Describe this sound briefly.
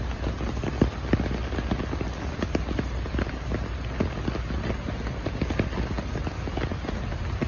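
Heavy rain falling steadily onto a flooded street, with many separate drop hits close by.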